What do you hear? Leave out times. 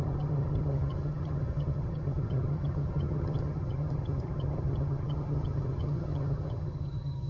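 Car interior road noise while driving on a highway: a steady low rumble from the tyres and engine.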